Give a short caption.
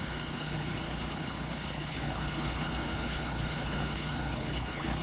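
Small gas engine of a hydraulic log splitter running steadily.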